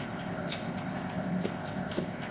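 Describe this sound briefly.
Soft mouth sounds of hand-eating: wet chewing and squishing.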